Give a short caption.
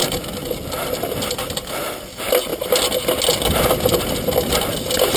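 Downhill mountain bike clattering down a rough dirt trail: the frame and chain rattle, a fast mechanical clicking runs throughout, and sharp knocks mark each bump and drop.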